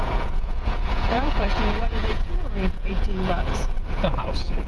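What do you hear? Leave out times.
Inside a moving car.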